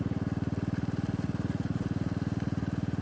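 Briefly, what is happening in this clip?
Motorcycle engine running at a steady cruise along a dirt track.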